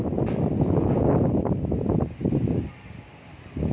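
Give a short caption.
Gusty wind noise on the microphone, a rough low rumble that swells and drops.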